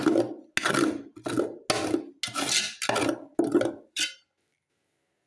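Spatula scraping and scooping leftover rice from the inside of an aluminium cooking pot: about eight rough scrapes in quick succession, stopping about four seconds in.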